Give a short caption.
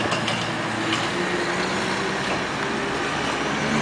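Scania truck tractor unit's diesel engine running hard as the truck slides around on loose dirt.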